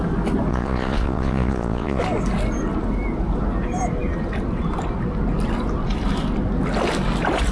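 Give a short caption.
Lake water lapping and sloshing in the shallows as a dog wades and swims out.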